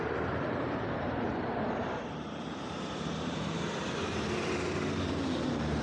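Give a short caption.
Steady outdoor road traffic noise.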